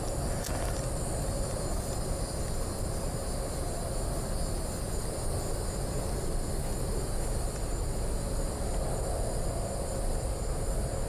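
Steady high-pitched insect chorus of crickets trilling, over a low even rumble, with one sharp click about half a second in.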